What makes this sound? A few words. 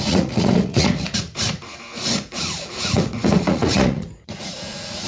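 cordless drill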